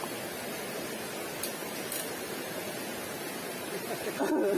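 Steady rushing of flowing river water, with a person's voice heard briefly near the end.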